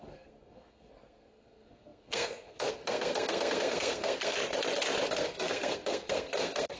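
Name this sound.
gunfire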